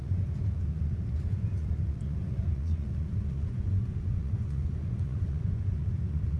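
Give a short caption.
Steady low rumble of a Boeing 787-9 airliner's cabin in flight.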